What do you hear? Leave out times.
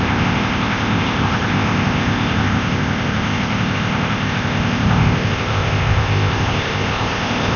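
Vehicle engine heard from inside the cab on a winding descent, its pitch stepping up and down as the speed and gears change.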